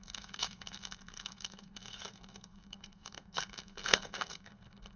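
Plastic wrapping on a pack of 2016 Topps Strata baseball cards crinkling and tearing as it is opened, in short irregular rustles.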